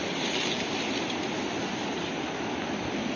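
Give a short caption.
Steady outdoor rushing noise.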